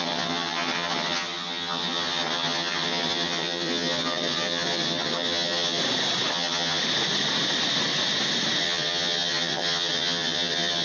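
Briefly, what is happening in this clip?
Steady, high-pitched drone of cicadas, with no break in its pitch.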